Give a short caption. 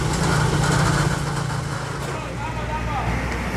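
A heavy vehicle's engine running steadily with a low drone.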